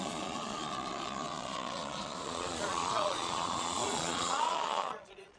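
Handheld propane torch burning with a loud, steady rush as it heats thermoplastic pavement markings so they melt and bond to the asphalt; it cuts off suddenly about four and a half seconds in.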